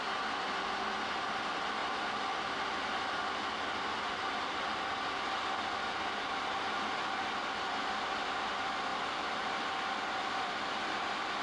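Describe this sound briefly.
A machine's fan running steadily: an even hiss with several held whining tones.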